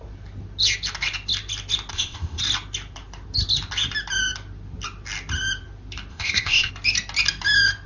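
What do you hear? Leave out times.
Young Pacific parrotlet chirping in rapid runs of short, high chirps.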